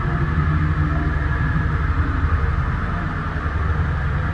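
Wind buffeting the microphone of a helmet-mounted camera aboard a sailing dinghy, a steady low rumble.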